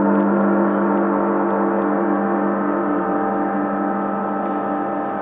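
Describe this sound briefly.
Large gong ringing with a sustained drone of several steady tones that waver and pulse, slowly fading.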